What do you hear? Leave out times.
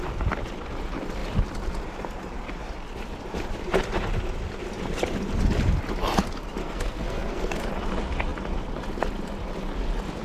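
Wind rushing over an action camera's microphone during a bike ride, with a steady low rumble and frequent irregular rattles and knocks.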